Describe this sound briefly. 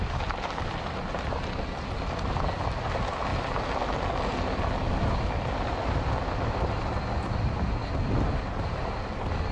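Wind rushing over the microphone on top of the low rumble of a Nissan Titan pickup driving a bumpy dirt road, with steady, uneven road and tyre noise.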